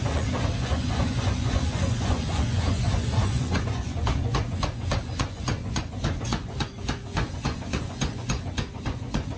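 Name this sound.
power hammer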